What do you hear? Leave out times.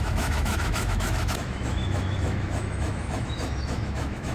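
Vegetables rasped on a metal box grater over an aluminium tray.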